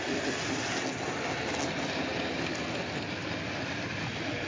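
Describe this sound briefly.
Model steam locomotive pulling a freight train close past, its wheels and wagons rolling over the model track with a steady rumble and light clicking.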